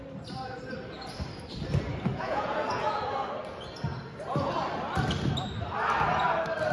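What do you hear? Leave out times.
Volleyballs being struck and bouncing on a hardwood gym floor, with players shouting and chattering in the echoing hall.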